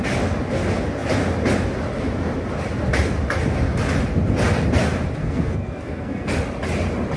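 Passenger train running across a steel truss rail bridge, heard from inside the carriage: a steady low rumble with repeated sharp wheel clacks, often in pairs.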